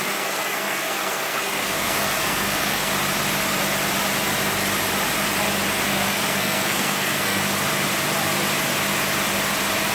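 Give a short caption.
Steady mechanical hum and whir of a Mark Andy 2200 flexo label press running on the print floor.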